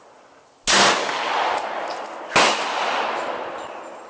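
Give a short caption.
CZ 82 pistol in 9x18 Makarov firing four single shots at a slow, uneven pace.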